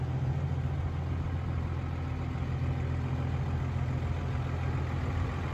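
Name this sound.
tractor engine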